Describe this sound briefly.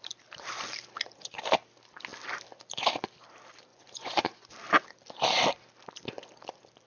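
Close-miked biting and chewing of a bar of soap: a steady run of crisp crunches and small clicks.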